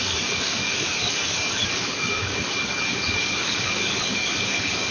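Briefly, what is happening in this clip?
A high-pressure water jet spraying against the perforated steel mesh of a ship's sea chest strainer to clean it, a loud steady hiss.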